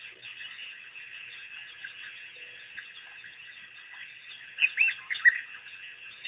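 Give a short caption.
African wild dogs twittering.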